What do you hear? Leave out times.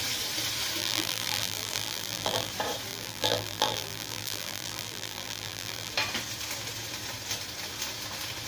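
Long beans sizzling steadily in a hot wok, with a metal spatula scraping and tossing them now and then.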